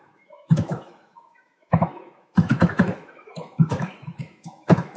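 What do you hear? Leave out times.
Typing on a computer keyboard: bursts of rapid key clicks with short pauses between them.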